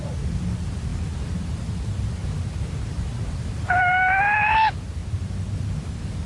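Male red-legged partridge giving one drawn-out, slightly rising call lasting about a second, about three and a half seconds in, over a steady background hiss. It is the call the owner calls his decoy's 'sigh' (suspiro).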